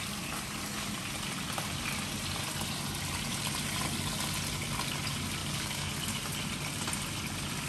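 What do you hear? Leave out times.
Chicken pieces sizzling in oil in a frying pan: a steady hiss with small crackles.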